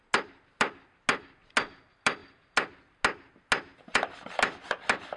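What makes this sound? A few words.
hammer on anvil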